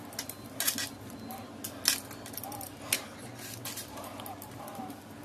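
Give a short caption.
Metal double-pointed knitting needles clicking and tapping against each other as stitches are worked, a scatter of light, irregular clicks.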